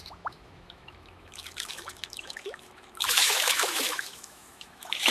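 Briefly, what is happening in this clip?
Wels catfish thrashing at the water's surface beside the boat.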